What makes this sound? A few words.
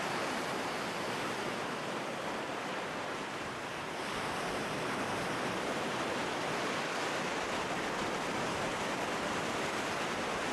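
ocean waves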